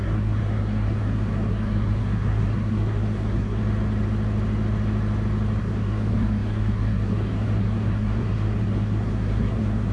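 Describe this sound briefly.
Perkins diesel engine of a 20 kW generator set starting up.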